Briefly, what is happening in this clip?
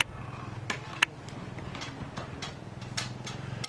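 Movement sounds of barefoot dancers on grass and stone steps.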